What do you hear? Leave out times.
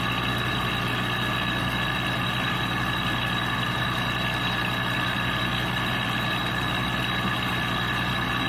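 A steady mechanical hum: a low drone with a higher, even whine over it.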